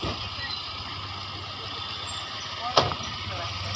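Street noise with a vehicle engine running and voices, and one sharp knock about three seconds in.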